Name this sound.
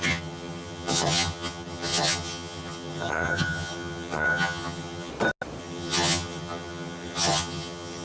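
kitchen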